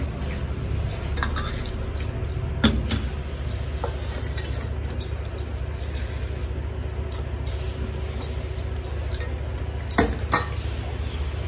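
Metal plates and a steel serving bowl clinking now and then as rice and curry are mixed and eaten by hand and served with a spoon: a few sharp, short clinks, two close together about ten seconds in, over a steady low hum.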